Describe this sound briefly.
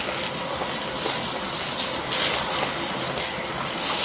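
Makchang (intestine) sizzling on a mesh grill over charcoal: a steady hiss.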